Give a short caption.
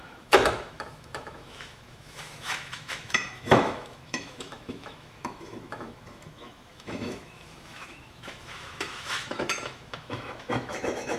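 Steel plates and a 3D-printed plastic jig being handled and fitted together on a wooden workbench: irregular knocks, clatter and scraping.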